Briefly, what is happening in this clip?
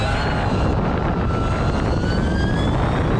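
Electric go-kart's twin Castle 2028 800 kV brushless motors accelerating hard.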